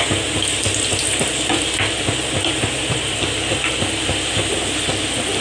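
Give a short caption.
Samosas deep-frying in hot oil in a pan: a steady sizzle with a few scattered sharp clicks and pops as they are turned over with a steel spoon.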